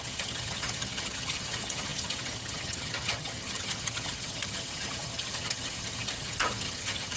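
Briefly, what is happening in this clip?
Brush-pile fire crackling and hissing in steady rain, with about five sharp pops from the burning wood.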